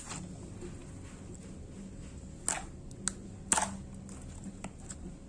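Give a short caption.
Thick, glossy homemade slime being poked and pressed by fingers, giving sharp wet pops and clicks as trapped air bursts.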